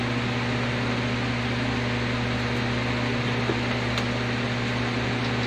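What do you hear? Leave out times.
Steady electric fan noise in a small room: an even hiss over a low electrical hum.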